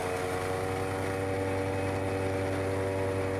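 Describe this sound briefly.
A small diesel engine driving a farm trash cutter (crop-residue shredder) runs steadily at high speed while green plant material is fed through it, its pitch dipping and recovering slightly now and then.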